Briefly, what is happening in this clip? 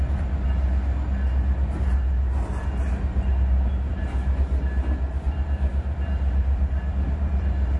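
Freight train cars rolling past at close range: a loud, steady low rumble of steel wheels on rail with occasional clanks.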